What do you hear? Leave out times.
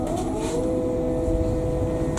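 CAF Urbos 3 low-floor electric tram running along its rails, passing close by.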